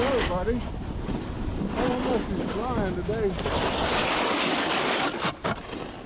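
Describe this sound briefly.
Wind rushing over an action-camera microphone during a downhill snowboard run, with the board sliding and scraping over packed snow.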